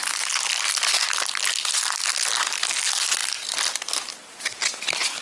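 Foil-lined Pokémon booster-pack wrapper being crinkled and torn open by hand, a dense crackle that stops about three and a half seconds in. Softer rustling and a few light clicks follow as the cards are handled.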